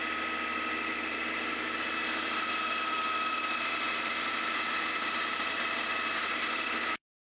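Concrete pump truck's diesel engine running steadily under load, with a constant high whine over it, cutting off suddenly about seven seconds in.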